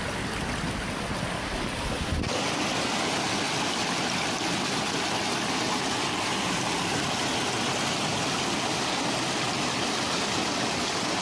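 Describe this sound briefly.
Shallow mountain creek running over rocks and a small cascade: a steady rush and trickle of water.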